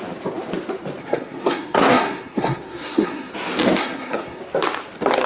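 Long cardboard rifle box being opened and handled: a run of rustles and knocks, the loudest a thump about two seconds in.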